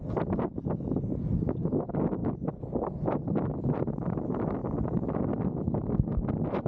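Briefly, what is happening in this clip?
Kite buggy rolling fast over hard-packed sand, with wind buffeting the microphone as a steady rush and frequent short clicks and rattles from the buggy's wheels and frame.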